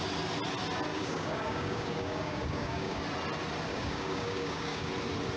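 West Midlands Railway Class 172 Turbostar diesel multiple unit passing at close range. Its underfloor diesel engines hold a steady tone over the continuous rumble of wheels on rail.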